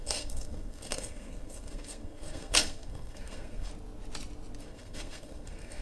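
Fillet knife slicing along the side of a striped bass, its blade rasping through scales and skin in a run of short, sharp scraping strokes.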